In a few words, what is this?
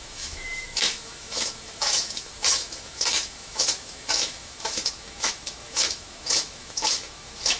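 mixing bowl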